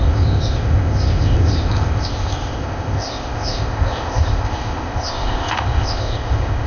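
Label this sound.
garden hose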